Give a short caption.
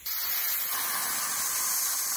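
Compressed air hissing out of a small portable air compressor's tank as a pull-ring valve is held open to let the remaining pressure off.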